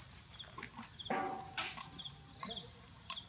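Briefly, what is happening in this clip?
Insects calling.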